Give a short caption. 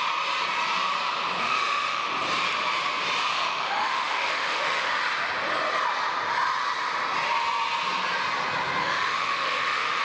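Many children's voices shouting and cheering together without a break, a dense steady wash of high-pitched voices.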